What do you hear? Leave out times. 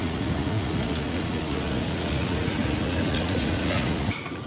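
Steady rushing noise of a silver-melting furnace running while molten silver is poured from the crucible into an ingot mould.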